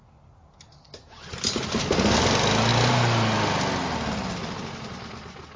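Honda GCV lawn mower engine pull-started on fuel poured into the carburetor. It catches about one and a half seconds in, runs with its pitch rising then falling, and dies away near the end. Running only briefly on hand-poured fuel points to fuel not getting through the carburetor, which the owner suspects could be a carb problem.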